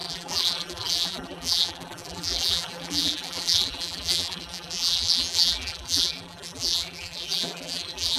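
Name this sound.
bird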